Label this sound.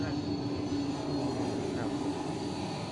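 engine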